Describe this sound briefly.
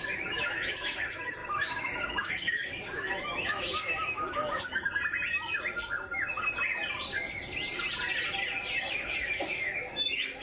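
White-rumped shamas (murai batu) singing a rapid, unbroken stream of varied whistles, trills and chatter, several caged birds overlapping.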